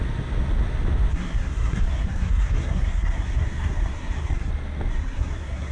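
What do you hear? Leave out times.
Car driving along a lane, heard from inside the car: steady engine and road noise with a heavy low rumble.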